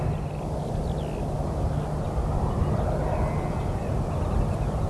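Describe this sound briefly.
Open-country outdoor sound.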